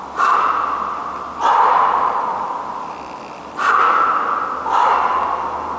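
A man breathing hard with each kettlebell jerk rep: four sharp, noisy exhalations, one every one to two seconds, each tailing off before the next.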